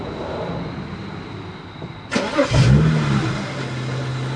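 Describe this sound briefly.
Two car doors slam shut.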